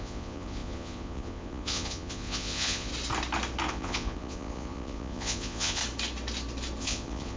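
Scissors and plastic meal-kit packets handled on a kitchen counter: scattered short clicks and rustles after a quiet start, with the sharpest click near the end, over a low steady hum.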